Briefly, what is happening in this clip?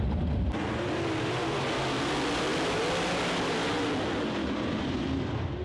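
Dirt-track race cars running hard on the track, several engines at once, with their pitch rising and falling.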